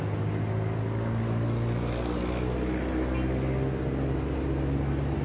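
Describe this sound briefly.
Road traffic.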